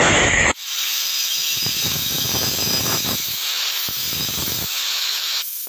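Angle grinder with a thin cutting disc cutting through stainless steel pipe, a steady hissing grind. The sound breaks off abruptly about half a second in and picks up again at once.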